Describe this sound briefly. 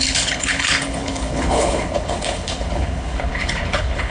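Metal buckle and zipper pulls of a belt bag clinking and rattling as it is fastened and adjusted around the waist.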